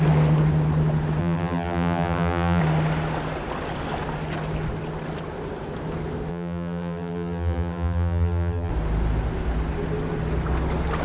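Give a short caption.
Wind and water noise.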